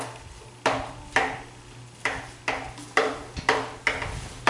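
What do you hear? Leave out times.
Chalk tapping against a blackboard while writing.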